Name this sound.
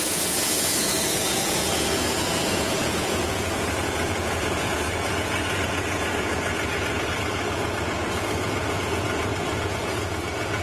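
diesel train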